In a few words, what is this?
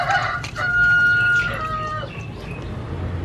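rooster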